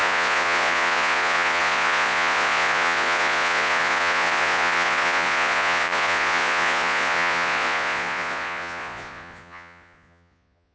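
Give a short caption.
Concert-hall audience applauding steadily.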